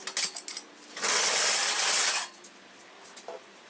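Steel engine-hoist chain clinking, then a loud rattle lasting just over a second as the chain is pulled about, followed by a few faint clicks.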